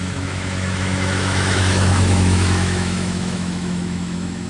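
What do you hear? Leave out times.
A motor vehicle driving past on the road.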